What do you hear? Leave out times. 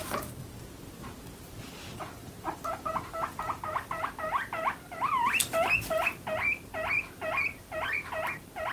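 Guinea pig whistling (wheeking).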